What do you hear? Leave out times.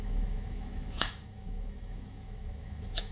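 Three faint, sharp clicks of a tactical flashlight's push-button tail switch being pressed as the light is tested with a new battery.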